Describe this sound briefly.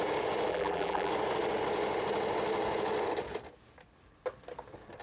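Janome JF1014N household sewing machine running steadily at speed, sewing a triple straight stretch stitch that goes forward and back through fabric.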